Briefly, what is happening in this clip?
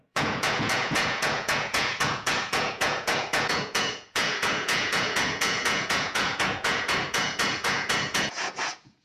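Hand sanding of a car's front fender.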